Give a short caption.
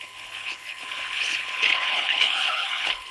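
Electric Tamiya CC-01 RC crawler driving over forest ground: a steady whine from its motor and drivetrain. A few sharp clicks and knocks come from the chassis and wheels climbing over branches and rocks.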